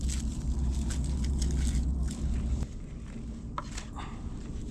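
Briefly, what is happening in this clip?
Crisp crackles and rustling as a green onion is handled and peeled, over a steady low rumble.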